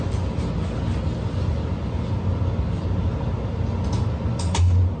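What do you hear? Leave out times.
Low rumble with scattered small knocks and clicks.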